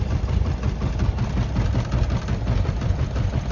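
Cessna 172's four-cylinder piston engine idling at low throttle, running extremely rough with an uneven, pulsing beat. A blown intake manifold gasket on one cylinder makes it sound as though it isn't firing on all four cylinders.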